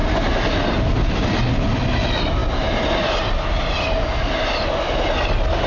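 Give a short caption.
Double-stack container well cars of a freight train passing at speed: a loud, steady rumble of steel wheels on rail, with repeated clickety-clack as the wheelsets cross rail joints and a thin steady ringing tone above it.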